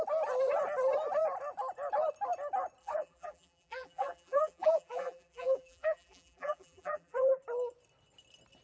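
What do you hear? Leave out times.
A pack of beagles baying while trailing a rabbit.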